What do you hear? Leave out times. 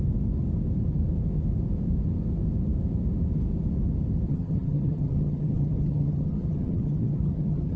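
Steady low rumble of a jet airliner's engines and the air rushing past, heard inside the cabin as the plane climbs after takeoff.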